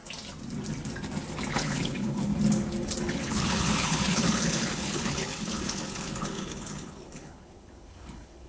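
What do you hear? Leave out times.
Water pouring and splashing into a stainless steel kitchen sink as the sink is washed and sanitized. It runs in several stretches.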